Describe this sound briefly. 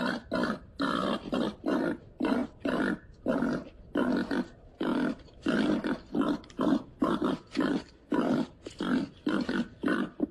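Babirusa grunting.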